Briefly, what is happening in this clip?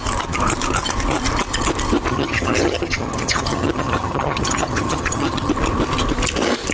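Close-miked crackling and scraping of a large red prawn's shell being cracked and peeled apart by hand, with wet biting and sucking at the meat, a dense run of small clicks throughout. A faint steady hum runs underneath.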